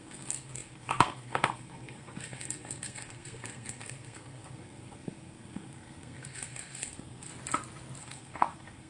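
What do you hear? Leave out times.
Toy poodle eating dry kibble from a plastic bowl: faint crunching and clicking at the bowl, in spells with quiet pauses between.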